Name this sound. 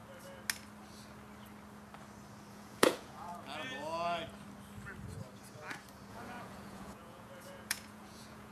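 baseball mitt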